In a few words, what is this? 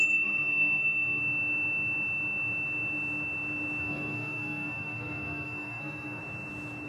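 chime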